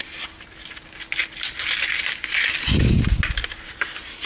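Foil Pokémon card booster pack being torn open and crinkled in the hands: faint scattered crackles for a few seconds, with a soft low bump about three seconds in.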